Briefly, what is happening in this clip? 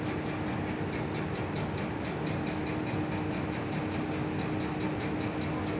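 Steady mechanical hum and rumble with a held low tone, unchanging throughout.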